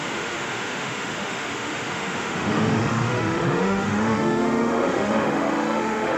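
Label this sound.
motorcycle engine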